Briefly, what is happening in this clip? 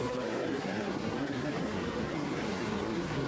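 Ocean surf breaking, heard as a steady rushing noise, mixed with wind on the microphone.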